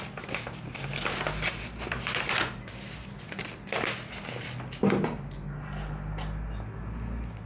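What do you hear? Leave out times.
Stiff paper pattern pieces rustling and crinkling as they are handled and folded, with irregular taps and a few sharp clicks.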